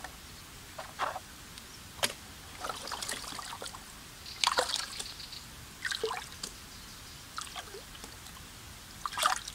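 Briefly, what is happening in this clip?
Plastic gold pan being dipped and swirled in shallow water, washing gravel down during gold panning.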